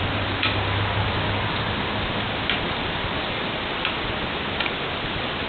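A few sharp, irregular metal clicks, three clearest, as fingers handle and press the springs and posts of a handmade metal noisebox, over a steady faint hiss.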